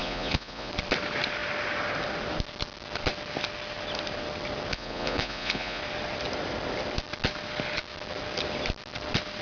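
1895 Nagant revolver firing gas-seal cartridges through a Cobra 9mm silencer: a string of short, sharp suppressed reports, the loudest about every two seconds, with fainter clicks between them.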